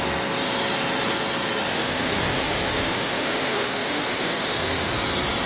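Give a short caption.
Kranzle Quadro 700 TST pressure washer wet-sandblasting.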